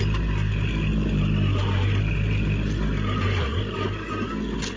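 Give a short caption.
Kubota tractor's engine running steadily under work, with small dips and rises in level.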